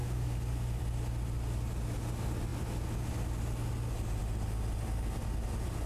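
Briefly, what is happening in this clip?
Cessna 172's piston engine and propeller droning steadily, heard inside the cabin through the final approach, touchdown and landing roll.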